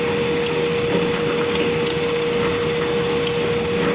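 L-fold dispenser napkin machine with two-colour printing running steadily: continuous mechanical clatter over a steady hum, with faint repeated ticks.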